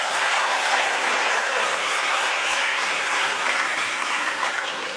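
Audience applauding, a dense wash of many people clapping that tapers off near the end.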